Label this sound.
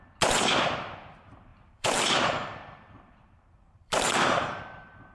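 rifle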